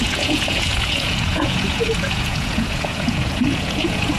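Fish frying in a pan of oil: a faint, steady sizzle with a few small pops.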